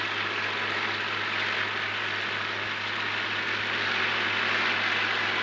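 Freight train wagons rolling past on the track: a steady rushing rumble of wheels on rails, with a low hum under it, swelling slightly near the end.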